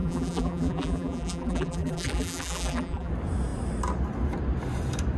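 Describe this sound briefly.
Tape measure being pulled out and laid against the wooden fuselage.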